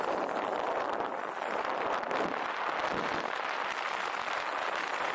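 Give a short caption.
Steady rushing noise of a fast downhill bicycle ride: tyres running over a rough, gravelly track with wind on the microphone.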